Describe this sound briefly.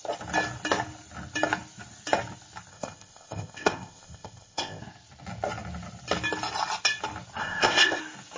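A metal spoon stirring and scraping garlic and onions frying in butter in a metal pot, knocking against the pot again and again over a light sizzle.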